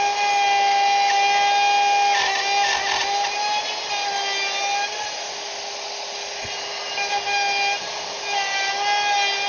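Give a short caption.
Radial arm saw running with a steady whine that grows louder in stretches as the blade cuts a slot into the wooden insert, with a few short knocks.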